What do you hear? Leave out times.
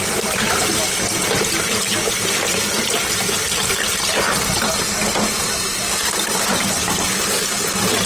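Water running steadily from a tap into a sink.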